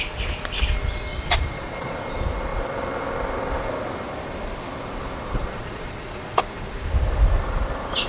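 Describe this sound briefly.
Outdoor background with a few short bird chirps, and sharp clicks and light knocks from a metal spoon spreading meat filling over dough.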